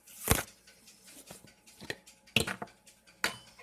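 A metal spoon clinking and tapping against a glass French press carafe while ground coffee is added and stirred, in scattered irregular strikes, with the loudest knock about half a second in.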